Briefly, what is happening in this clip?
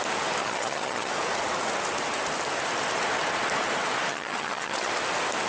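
Steady, even hiss of precipitation falling on surfaces, with faint scattered drop ticks.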